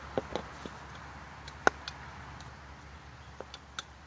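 A few scattered light clicks and knocks, with one sharper click about two seconds in, from the parts of a Disc-O-Bed camping cot being handled and fitted during assembly.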